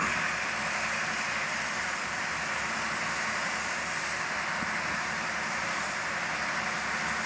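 Large barge-mounted 24-inch dewatering pumps running at full flow, their discharge water gushing into the river: a steady rushing noise with a low, rapid engine pulse beneath it. The level drops a little just after the start, then holds steady.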